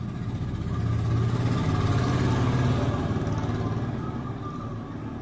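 A motor vehicle engine passing by, growing louder to a peak about halfway through and then fading away.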